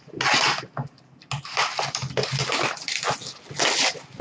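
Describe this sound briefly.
Hockey card packs being torn open and their wrappers crinkled, with cards shuffled and packs handled: a busy run of short rustles and clicks.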